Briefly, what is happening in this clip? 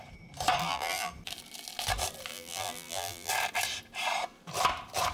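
Kitchen knife chopping spring onions on a bamboo cutting board.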